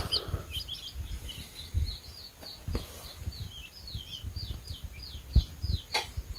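Baby quail chick peeping: faint, high, short chirps that fall in pitch, about four a second, with a few soft knocks.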